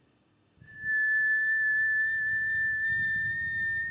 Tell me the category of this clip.
Sound effects > Human sounds and actions